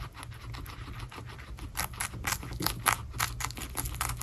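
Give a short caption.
Guinea pigs chewing celery: a quick, steady run of crisp little crunches and nibbles. Several louder bites come in the later half.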